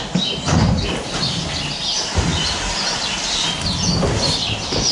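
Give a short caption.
A pen of goats bleating.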